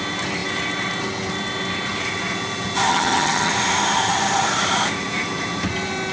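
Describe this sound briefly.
WF Wells F1620 horizontal automatic band saw running through a cut, a steady mechanical hum with several steady tones and an occasional click.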